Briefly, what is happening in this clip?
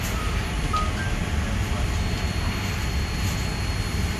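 Steady low rumble of airliner cabin noise aboard a Boeing 787-9.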